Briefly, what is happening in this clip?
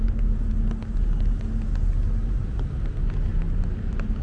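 Rainy city street ambience: a steady low rumble of traffic with a faint hum that breaks off and returns, and scattered light ticks of rain throughout.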